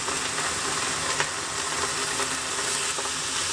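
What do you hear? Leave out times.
Thin beef slices, later joined by sliced eggplant, frying in oil in a nonstick frying pan: a steady sizzle.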